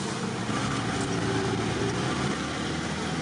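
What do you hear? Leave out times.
Off-road 4x4's engine running steadily while driving, heard from inside the cab, over a steady hiss of tyres on a wet dirt road.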